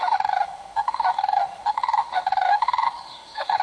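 Recorded sandhill crane unison call played on a small handheld device: a pair calling together in two different tones, repeated rolling, rattling bugles in several bouts about a second apart.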